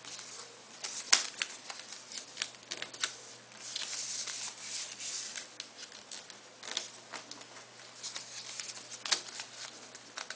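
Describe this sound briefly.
A sheet of paper being folded and creased by hand: irregular rustles, with short sharp scrapes as fingers run along the folds.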